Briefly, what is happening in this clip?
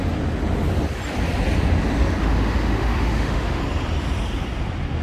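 Steady low rumble of road traffic mixed with wind buffeting the microphone.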